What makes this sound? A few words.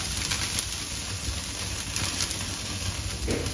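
water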